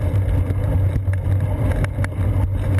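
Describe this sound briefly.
Steady, loud low rumble and hum of a bicycle rolling along a concrete path, picked up through a seat-post-mounted GoPro in its housing: tyre and frame vibration and wind on the camera, with small ticks from bumps in the path.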